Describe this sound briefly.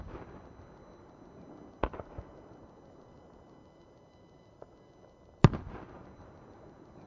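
Aerial firework shells bursting, four sharp booms each trailing off in a rolling echo.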